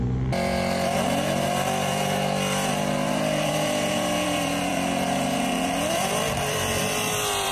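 Cadillac CTS-V's supercharged 416 cubic-inch stroker V8 doing a burnout: the engine is held at high revs with its pitch wavering over the hiss of the spinning, smoking rear tire. The pitch dips and climbs again about six seconds in. The first half-second is the tail of a different car's run, cut off abruptly.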